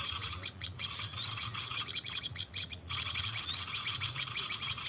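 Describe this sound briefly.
A recorded bird call played loudly through a small MP3 player's speaker as a lure for bird trapping. The chirps are fast and unbroken.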